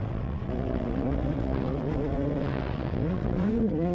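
2021 Yamaha YZ125's two-stroke single-cylinder engine revving hard under racing throttle, its pitch rising and falling, with a drop and then a quick climb in pitch about three seconds in.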